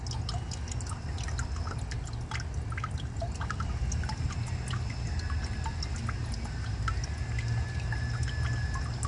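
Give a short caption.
Water trickling and dripping, with many small irregular ticks over a steady low rumble.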